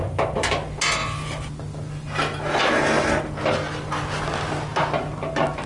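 Handling noise as a dryer's steam-nozzle water line and nozzle elbow are worked through an opening in the drum assembly: a handful of separate knocks and scrapes.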